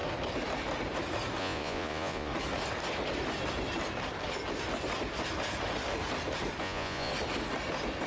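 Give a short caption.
Freight train of hopper wagons rolling past close by, a continuous clatter of steel wheels over the rail joints.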